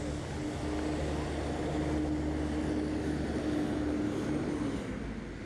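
A motor or engine running with a steady, even-pitched drone, growing a little louder and then fading near the end.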